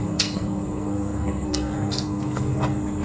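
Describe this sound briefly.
Chopsticks and a spoon tapping against ceramic bowls and dishes while eating, about eight short, sharp clicks at irregular intervals. Under them runs a steady low hum and a faint, thin, high steady tone.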